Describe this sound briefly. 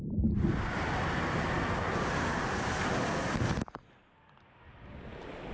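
Water rushing and a rider sliding fast down an enclosed Van Egdom Tube 1400 water slide, a steady hissing rumble inside the tube.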